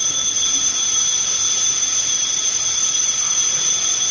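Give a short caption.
A steady, high-pitched ringing tone made of several fixed pitches holds at an even level.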